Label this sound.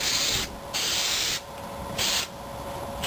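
spray can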